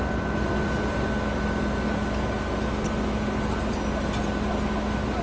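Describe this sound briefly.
Heavy construction machinery's engine running steadily.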